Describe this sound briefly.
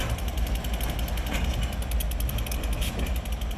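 Freight train's last car, a lumber-loaded centerbeam flatcar, rolling past and away: steel wheels clacking on the rails in a handful of sharp knocks.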